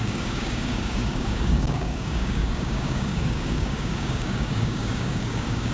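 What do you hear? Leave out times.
Airliner cabin noise aboard a McDonnell Douglas MD-80 on final approach: a steady rush of airflow and engine noise.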